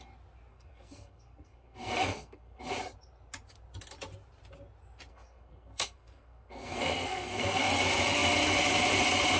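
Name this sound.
sewing machine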